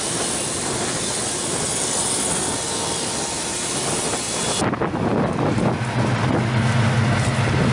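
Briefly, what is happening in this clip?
Military vehicles running: wheeled Humvees and trucks idling and driving past in a convoy, a steady engine and tyre noise.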